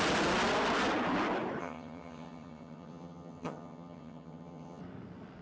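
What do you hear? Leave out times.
Rocket fire from an MD 530F Cayuse Warrior attack helicopter.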